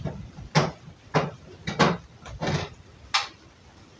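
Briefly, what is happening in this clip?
Hard plastic hot tub filter parts knocking and clicking as they are lifted out of the filter housing and fitted back in.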